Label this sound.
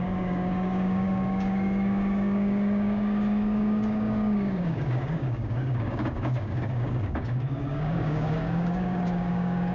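rally car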